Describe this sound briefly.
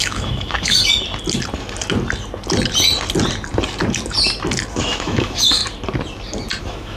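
Close-up eating sounds.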